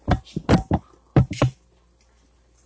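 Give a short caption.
Sharp knocks and clatters of things being handled.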